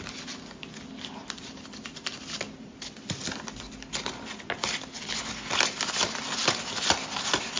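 Jamaican banknotes being handled and counted by hand: quick, crisp rustling and flicking of the bills, busier in the second half.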